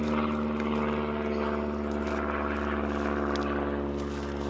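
A steady engine drone: a low hum with evenly spaced overtones that holds the same level and pitch throughout. Faint scraping and rustling of soil as hands dig in it.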